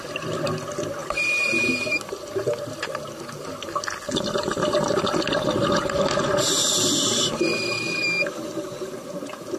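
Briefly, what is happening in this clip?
Scuba breathing heard underwater: about six breaths, each a short hiss from the regulator with a faint whistle and a gush of bubbling exhaust, over a steady watery rumble.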